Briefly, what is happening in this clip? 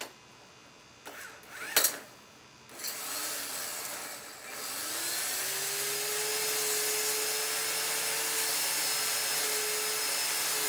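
Corded WORX WG896 electric edger.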